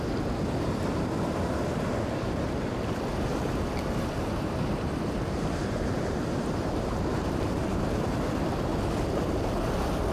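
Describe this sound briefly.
Rough inlet water rushing and breaking around a motor yacht's hull and wake, with wind buffeting the microphone and the boat's engines running underneath as a steady rumble.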